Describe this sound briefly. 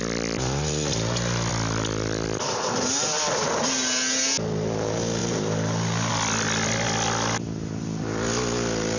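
A sport quad and off-road motorcycles racing past one after another, engines revving hard, the pitch climbing and dropping through gear changes as each goes by. The sound changes abruptly several times between passes.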